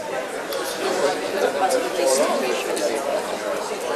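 Audience members talking among themselves in small groups, many voices overlapping into a steady murmur of chatter.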